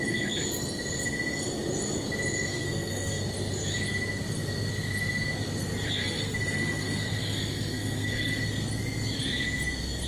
Sounds captured just before midnight by the valley along Calamba Road between Tagaytay Picnic Grove and People´s Park in the Sky. Birds, insects, lizards along with occasionally some tricycles, motorbikes and dogs barking. WLD 2016